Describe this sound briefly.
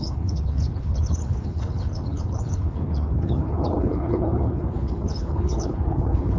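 Outdoor ambience: small birds chirping in many short, high calls over a steady low rumble.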